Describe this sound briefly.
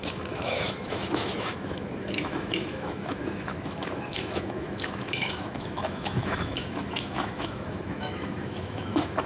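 A person chewing a mouthful of chow mein noodles: irregular short mouth clicks and chewing sounds, with no words.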